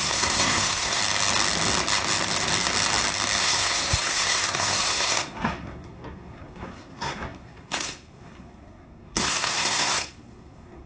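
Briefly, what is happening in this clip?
MIG welder seam welding a steel bracket onto a chassis rail: a steady crackling hiss from the arc with a low buzz under it. It comes in three long runs.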